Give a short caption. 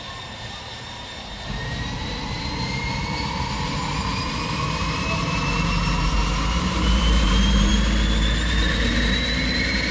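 Jump plane's turboprop engine spooling up.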